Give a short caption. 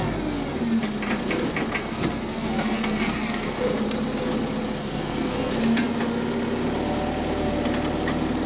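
Kubota M6060 tractor's four-cylinder diesel engine running steadily while pulling a rear grading blade through dirt.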